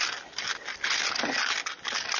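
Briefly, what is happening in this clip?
A hooked pike thrashing on a wobbler as it is being unhooked beside an inflatable boat.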